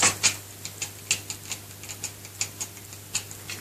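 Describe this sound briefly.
Domestic cats chattering at light reflections they are watching: quick, dry, irregular clicks from the mouth, like a Geiger counter.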